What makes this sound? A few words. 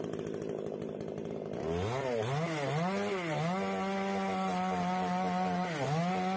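chainsaw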